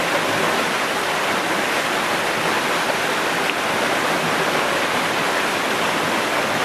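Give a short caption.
Waterfall pouring into a rocky pool: a steady rush of falling water.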